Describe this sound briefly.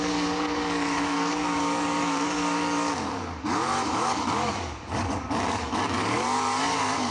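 Engines of lifted, big-tyred mud trucks revving hard as they power through a mud track.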